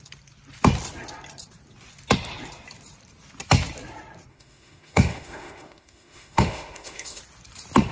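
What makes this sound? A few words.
axe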